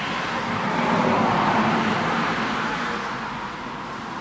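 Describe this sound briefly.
Two vehicles passing by on the street one after the other, their tyre and engine noise swelling and fading.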